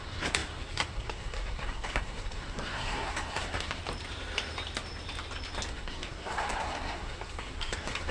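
Rain pattering in many scattered drips, with birds calling in the background and a steady low rumble.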